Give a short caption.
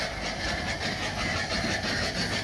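Duplex steam pump of a Mann steam wagon working fast to drive the hydraulic tipper: a rapid, even clatter of strokes with loud hissing of exhaust steam, as the body tips and gravel slides off.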